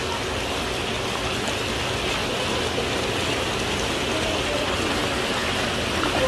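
Steady hiss of falling water.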